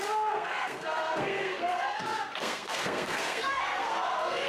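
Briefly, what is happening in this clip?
Several heavy thuds of wrestlers striking each other and hitting the ring mat, over voices calling out from the crowd.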